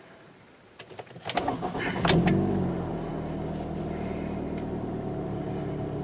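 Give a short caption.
A few faint clicks.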